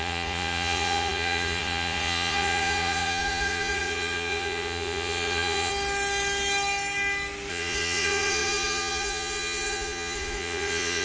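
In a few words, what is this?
CNC router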